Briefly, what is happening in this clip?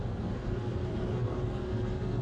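Audi A3 Sportback 2.0 TDI common-rail diesel accelerating hard, heard from inside the cabin.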